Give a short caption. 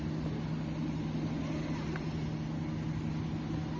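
A large engine running steadily under a constant low hum, with a noisy rumble over it.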